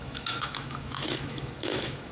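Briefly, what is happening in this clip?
Biting and chewing dry chunks of edible clay: irregular sharp crunches.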